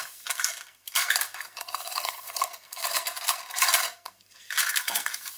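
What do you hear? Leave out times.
Salt being shaken out of a cylindrical salt canister into a measuring spoon, in a series of rattling shakes that come and go.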